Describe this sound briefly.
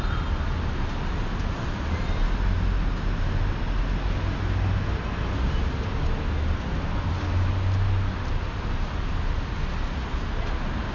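Steady city street traffic: road vehicles passing with a continuous hum of engines and tyres, the low rumble swelling at times as heavier vehicles go by.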